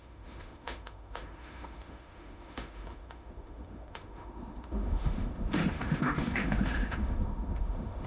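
Wood fire of kindling and split firewood crackling, with a few sharp isolated pops. From about halfway through, the fire gives a louder, steady rushing hiss, with one loud pop.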